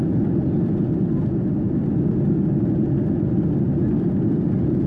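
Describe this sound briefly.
Steady, deep rush of cabin noise inside a Boeing 737 on descent: jet engine and airflow noise heard from a window seat over the wing.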